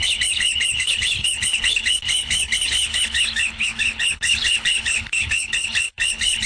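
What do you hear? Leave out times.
Ospreys calling at the nest.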